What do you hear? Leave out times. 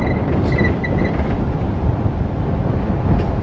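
Vehicle driving on a dirt forest road: a steady rumble of tyres and engine on the unpaved surface.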